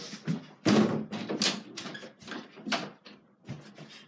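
Knocks and bumps from a six-panel interior door being hit and swung open. The loudest thump comes about a second in, followed by a run of smaller knocks and rattles.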